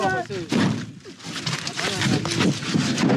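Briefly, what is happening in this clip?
Fired clay bricks knocking together as they are handed up and stacked in a truck bed.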